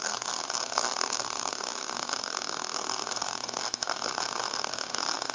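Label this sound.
MIG welder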